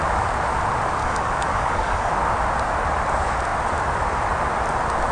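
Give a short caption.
Small twig fire in a titanium wood stove, freshly lit with wood wool, giving sparse sharp crackles and pops over a steady rushing hiss of background noise.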